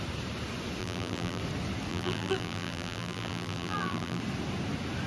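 Steady rush of moving water on a water-park ride, with a few brief high voices calling out in the middle.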